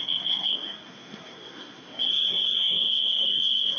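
Swimming referee's whistle: four short blasts, then one long blast of nearly two seconds. These are the signals that call the swimmers to the blocks and then send them up onto them before the start.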